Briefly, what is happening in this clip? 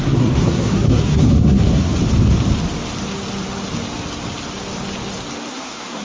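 Heavy rain pouring down in a thunderstorm.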